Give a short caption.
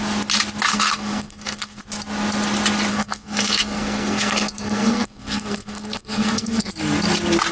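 Ratchet and socket clicking and clinking at irregular intervals as the 10 mm bolts are loosened and backed out of an LS V8's front timing-cover plate, over a steady low hum.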